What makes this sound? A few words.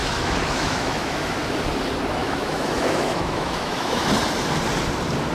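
ocean surf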